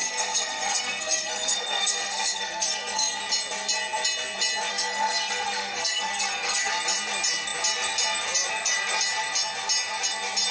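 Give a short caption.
Temple bells rung rapidly and without a break during the mangalarati (aarti) lamp-waving.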